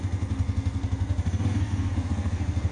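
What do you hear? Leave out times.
Yamaha Jupiter Z1's fuel-injected single-cylinder four-stroke engine idling with a steady, even pulse after a valve clearance adjustment.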